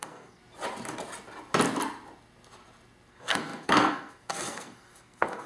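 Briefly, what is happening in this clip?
Paper-crafting handling sounds: double-sided sticky strip tape pulled from its reel and snipped with scissors, and folded cardstock rustled and pressed flat, in a string of short rustles and clicks.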